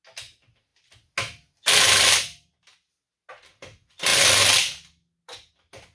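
Impact wrench on a medium setting giving each wheel lug nut a quick snap: two short hammering bursts about two and a half seconds apart, with small clicks between them.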